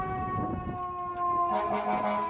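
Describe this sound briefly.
FDNY fire engine pulling out.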